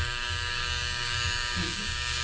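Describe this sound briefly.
Cordless electric hair trimmer buzzing steadily as it trims a full beard along the jawline and neck.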